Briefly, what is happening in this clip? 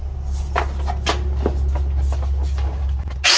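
Angle grinder cutting a groove into the hardened inner race of a worn, pitted differential bearing so that it can be split off with a chisel.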